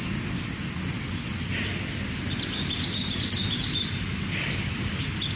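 Rural outdoor ambience: a steady low rumble, a faint high, evenly pulsing insect trill, and a few bird chirps about two and a half seconds in.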